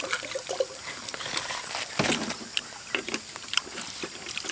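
Small clicks and rustles of people eating with their hands off banana leaves and bowls, with one dull knock about two seconds in.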